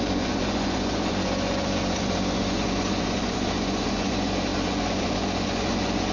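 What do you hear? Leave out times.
Engine of an RK24 compact diesel tractor running steadily as the tractor drives along, heard from the operator's seat.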